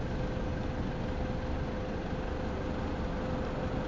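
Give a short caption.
Chinese SS8 electric locomotive hauling 25Z passenger coaches approaches and passes.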